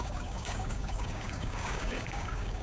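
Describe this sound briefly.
Kindling being lit in a stainless steel Solo Stove Campfire wood stove.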